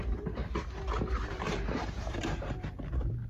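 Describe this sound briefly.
Cardboard shipping box being torn open by hand.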